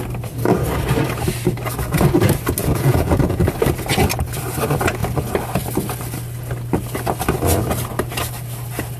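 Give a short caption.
Irregular small clicks, taps and rubbing from hands working the plastic bumper trim and clips, over a steady low hum.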